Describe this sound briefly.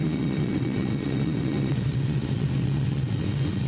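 Cabin drone of an ATR 42-600's Pratt & Whitney PW127 turboprop engines and propellers in flight.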